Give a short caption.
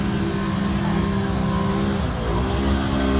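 Off-road vehicle engine running under throttle.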